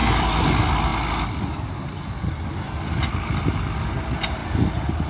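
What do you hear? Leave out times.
John Deere tractors' diesel engines pulling silage wagons, a steady low drone.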